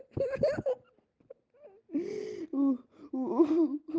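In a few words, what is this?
laughter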